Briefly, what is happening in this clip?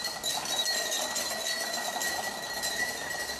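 A long chain of filled glass shot glasses toppling into one another like dominoes: a steady, continuous clatter of clinking glass with a high ringing note over it, and spilled liquid splashing.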